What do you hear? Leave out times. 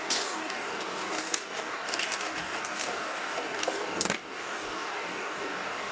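Cumin seeds crackling in hot ghee in a non-stick kadai.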